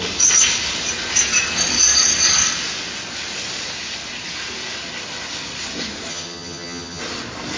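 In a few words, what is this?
chain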